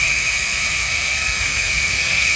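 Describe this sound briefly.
Toy RC helicopter's small electric motors and rotor blades running with a steady high-pitched whine.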